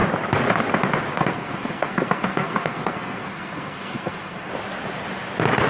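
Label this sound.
fireworks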